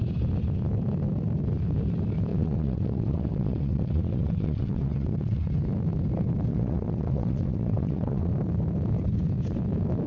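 Airbus A320neo's CFM LEAP-1A turbofan engines at takeoff thrust during the takeoff roll: a steady, loud low rumble.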